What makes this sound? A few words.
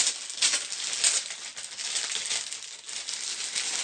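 plastic bag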